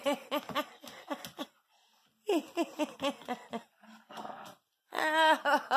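A woman laughing in three runs of quick, rhythmic bursts, with short pauses between them.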